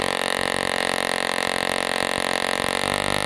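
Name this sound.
model engine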